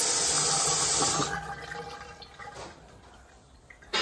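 Rushing water in a bathroom, steady at first and then dying away over about two seconds. A brief knock sounds near the end.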